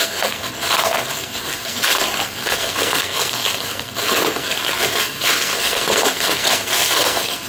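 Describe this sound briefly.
Thin plastic bag crinkling and rustling in irregular bursts as it is pulled off a BMX seat post.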